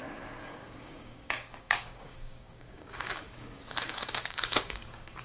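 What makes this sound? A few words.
plastic bag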